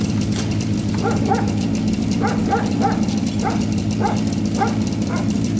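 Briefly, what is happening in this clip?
A dog barking over and over, in short single barks and quick runs of two or three, over the steady low hum of an engine running.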